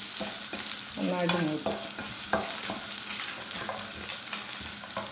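Shallots, dried red chillies, cashew nuts and garlic frying in oil in a nonstick pan, with a steady sizzle and the light scrape of a wooden spatula stirring them. The mix is well browned, ready for grinding into a paste.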